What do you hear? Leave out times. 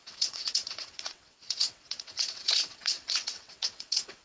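Disposable e-cigarette packaging being handled and opened by hand: irregular crinkling and clicking of plastic and card.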